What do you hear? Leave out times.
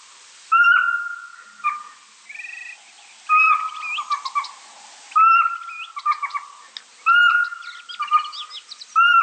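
Pygmy owl singing.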